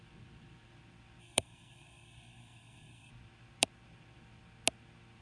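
Three sharp, separate clicks, about one and a half seconds in, near four seconds and about five seconds in, over a faint steady hum.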